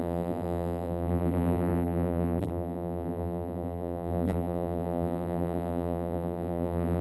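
Wind from a paraglider's airspeed rushing over a foot-mounted GoPro Hero2: a steady low rumble, with two faint clicks partway through.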